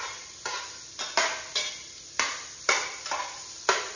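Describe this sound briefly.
Corn kernels frying in butter in a pan, sizzling from the moment they go in.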